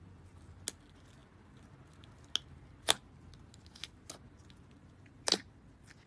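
Thick clay slime pressed and poked with fingers in a cup, giving sharp clicks and pops of trapped air. One loud pop comes about three seconds in and another near the end, with fainter crackles between.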